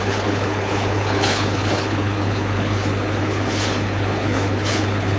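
Steady mechanical hum of running kitchen equipment, with a low drone underneath and brief soft hisses recurring every half second to second.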